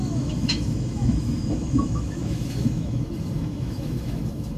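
Steady low rumble inside a passenger train coach as it rolls slowly through a station, with a few faint clicks.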